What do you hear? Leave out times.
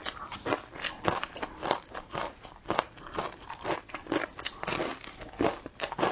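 A person biting and chewing crispy, chili-spiced fried food close to the microphone.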